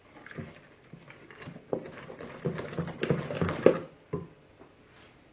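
Wooden spoon stirring thick cake batter with chopped walnuts in a glass bowl: soft scraping and irregular knocks of the spoon against the glass, busiest from about one and a half to four seconds in.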